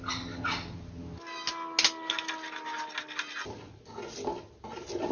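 A metal spoon tapping and scraping a small glass bowl, with a couple of sharp ringing taps about one and a half seconds in, as cornstarch slurry is emptied into the pot. From about three and a half seconds in, a wooden spoon stirs and scrapes through thickening sauce in a stainless steel stockpot.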